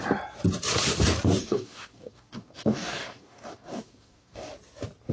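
Stack of comic books being pulled by hand out of a cardboard shipping box: paper rustling and sliding against the cardboard, with a few light knocks, busiest in the first two seconds and then fainter.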